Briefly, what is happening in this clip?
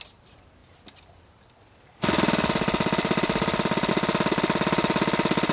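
Saito FA-180 four-stroke model aircraft engine, converted to gasoline with spark ignition and a Walbro carburettor, being hand-started: a few light clicks as the propeller is flipped by hand.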